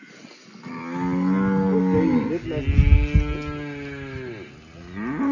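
Cattle lowing: one long moo that runs for about four seconds, then a shorter, rising moo near the end.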